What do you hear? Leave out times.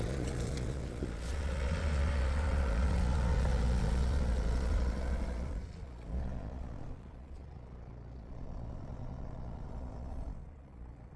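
A vehicle engine running.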